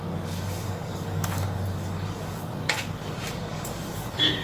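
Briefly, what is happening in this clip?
A few short clicks and light taps as raw dough rounds are picked up by hand and set onto a metal baking tray.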